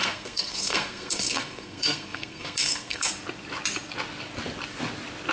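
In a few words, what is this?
cutlery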